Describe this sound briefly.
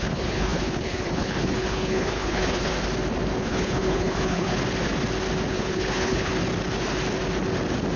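Boat engine running at a steady cruise with a constant hum, under the rush of wind on the microphone and the wash of choppy water against the hull.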